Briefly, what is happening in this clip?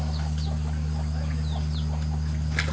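Small birds chirping in short, quick falling notes over a steady low hum.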